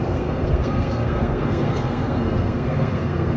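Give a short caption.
Seoul subway train heard from inside the passenger car: a steady low running noise with a faint hum above it.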